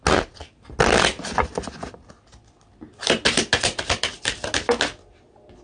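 A deck of reading cards being shuffled by hand: a couple of short bursts of flicking cards, then a longer run of rapid flicking from about two and a half seconds in that stops about a second before the end.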